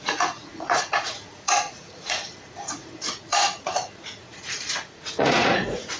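A spoon scraping and knocking against a metal pan and a ceramic baking dish while filling is spooned out and spread: a string of short clicks and scrapes, one sharp louder knock about halfway through, and a longer, louder scrape near the end.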